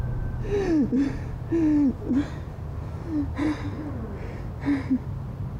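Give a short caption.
A man's faint, strained gasps and whimpers.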